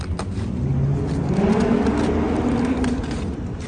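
A motor vehicle's engine rising in pitch as it speeds up, loudest in the middle, then easing off.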